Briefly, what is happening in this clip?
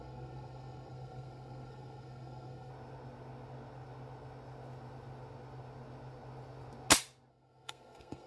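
Steady low room hum.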